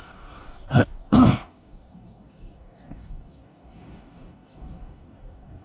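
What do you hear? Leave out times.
Beagles baying on a rabbit's track, a few drawn-out calls well apart.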